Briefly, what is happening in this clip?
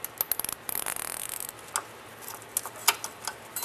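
Nylon cable tie ratcheting as it is pulled tight around a bundle of oxygen-sensor wires.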